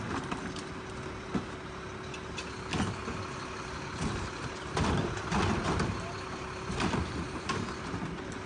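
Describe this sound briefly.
Front-loader garbage truck idling.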